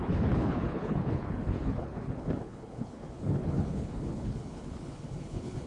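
Thunder rumbling over heavy rain. It starts suddenly and swells in several deep surges.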